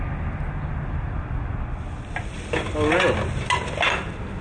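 A plastic bag rustling as a man rummages at a plastic recycling bin, with two sharp clinks late on and a short wordless vocal sound just before them, over a steady low outdoor rumble.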